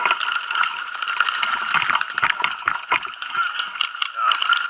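Paintball markers firing in rapid, irregular volleys, with many sharp pops as paintballs fly in and hit close by.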